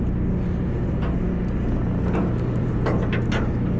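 Steady low hum of the party boat's machinery, with a few short clicks and knocks about a second in, near the middle and in a cluster near the end.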